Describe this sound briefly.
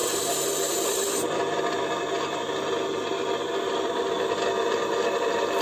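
Bench grinder running steadily while a high-speed-steel lathe cutting tool is ground on its abrasive wheel. The grinding hiss comes in two spells.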